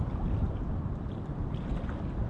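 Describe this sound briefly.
Steady wind rumbling on the microphone, low and even, with a few faint light ticks of water.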